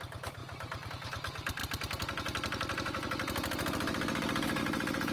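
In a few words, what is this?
hand tractor engine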